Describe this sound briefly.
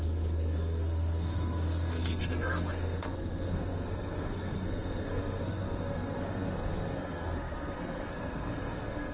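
Road and engine noise of a car while driving, heard from inside the cabin.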